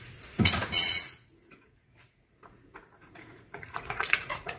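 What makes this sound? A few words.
spoon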